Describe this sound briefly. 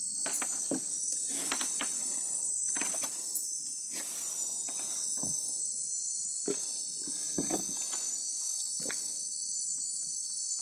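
Steady, high-pitched insect chorus trilling without a break, with scattered faint clicks and knocks over it.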